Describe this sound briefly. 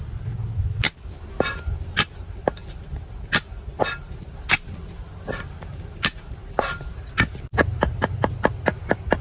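Steel cleaver chopping on a thick wooden chopping block, slicing lemongrass.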